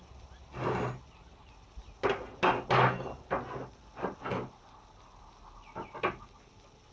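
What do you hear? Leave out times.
Forged iron bars and a carpenter's square being moved about and set down on a wooden workbench.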